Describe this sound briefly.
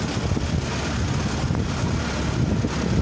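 Steady, rough, low rumbling noise of riding in a moving vehicle, with wind buffeting the microphone.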